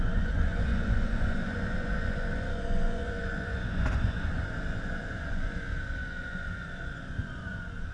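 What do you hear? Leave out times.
KTM Duke 125's single-cylinder four-stroke engine running at low town speed, with wind and road noise on the microphone.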